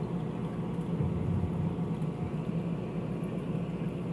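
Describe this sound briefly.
Aquarium air pump running a sponge filter: a steady low hum with a faint hiss of bubbling air.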